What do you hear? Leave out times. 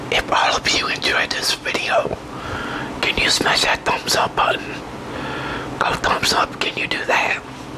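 A man whispering close to the microphone, in short phrases with pauses between them.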